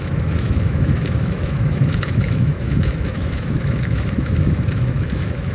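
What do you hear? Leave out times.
Steady low wind rumble on the microphone while moving along a wet asphalt path, with a faint hiss and scattered small clicks throughout.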